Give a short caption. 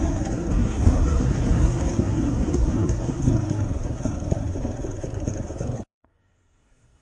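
Beta Xtrainer two-stroke dirt bike engine running at low trail-riding revs, its pitch rising and falling gently with the throttle.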